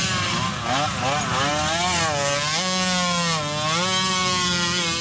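Small youth ATV engine revving, its pitch falling and rising several times as the quad is ridden along a dirt trail.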